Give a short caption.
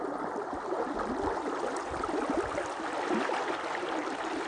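Flowing river water: a steady rushing noise with irregular low rumbles coming and going.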